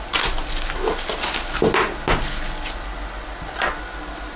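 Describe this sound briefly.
Plastic shrink wrap crinkling and a hard card box being handled and opened, with scattered rustles and a few sharp taps and clicks.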